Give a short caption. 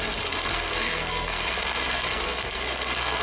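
Electric welding arc on a steel pipe joint, sizzling steadily and evenly: the pipe's magnetic field has been nulled, so the arc holds consistently with no arc blow.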